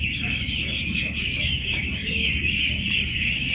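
A flock of young ducklings calling together: a steady, dense chorus of high peeping with no break.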